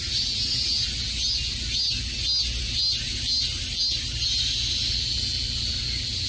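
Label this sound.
insects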